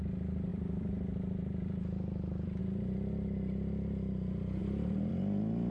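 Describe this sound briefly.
Benelli 302R parallel-twin engine through a straight U-pipe and SC Project carbon slip-on exhaust.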